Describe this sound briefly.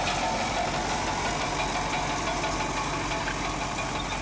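Tractor engine running under load close by as it pulls a plough through the soil.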